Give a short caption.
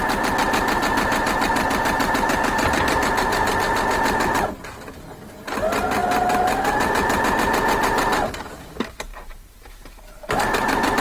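Electric sewing machine stitching a seam in three runs.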